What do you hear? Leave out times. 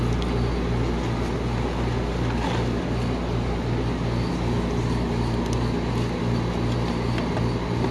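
Steady low electric hum of a rolled-ice-cream cold plate's refrigeration unit running, with a few faint light ticks.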